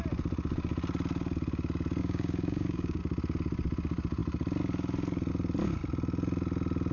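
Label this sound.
motorcycle engine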